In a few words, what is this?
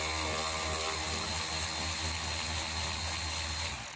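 electric ratchet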